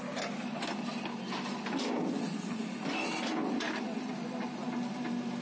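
JCB backhoe loader's diesel engine running steadily under load, with a series of sharp knocks and clanks as its bucket works the soil. The loudest knock comes about two seconds in, and more follow around three to four seconds.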